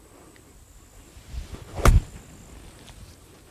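A golf club striking the ball on a short approach shot from the fairway: one sharp click a little past halfway.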